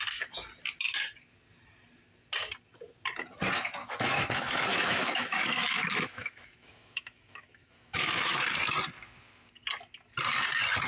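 Dry jumbo pasta shells being placed by hand into a pot of boiling water, in several noisy bursts of handling and splashing with quiet pauses between.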